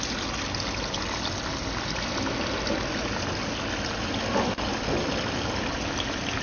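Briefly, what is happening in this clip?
Shallow seawater lapping and trickling among rocks in a tide pool: a steady watery wash.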